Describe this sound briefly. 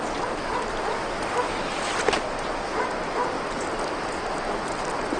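Steady outdoor hiss.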